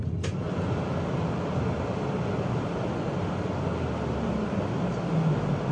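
Cabin noise of a BKM 32100D trolleybus under way: a low hum with a steady hiss over it. The hiss starts abruptly with a click about half a second in.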